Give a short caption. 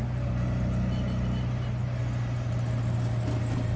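Auto-rickshaw engine running steadily as the three-wheeler drives along, heard from inside, its low hum shifting a little in pitch now and then with speed.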